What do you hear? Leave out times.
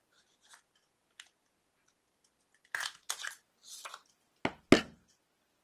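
Paper rustling and scraping with scattered clicks as a corner rounder punch is worked on the flap's corners.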